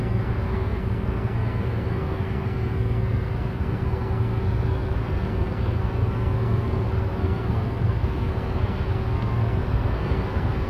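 Container ship's engine droning steadily as it passes: a low hum with a faint steady tone above it.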